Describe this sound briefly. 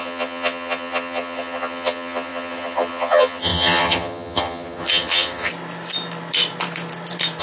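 Kitchen preparation sounds: a knife tapping on a wooden cutting board and utensils clinking against ceramic bowls, in many sharp taps and clatters.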